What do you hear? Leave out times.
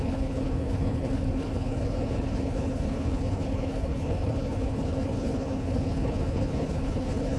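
Steady low mechanical rumble with a constant hum, unchanging throughout, like an engine running.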